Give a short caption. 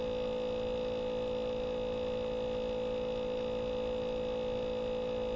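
A steady hum made of several constant tones, the strongest a mid-pitched one, with no other sounds over it.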